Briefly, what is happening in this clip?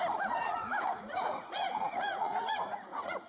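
A group of chimpanzees calling.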